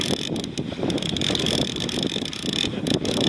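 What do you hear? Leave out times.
Fishing reel being cranked to wind in a freshly hooked fish.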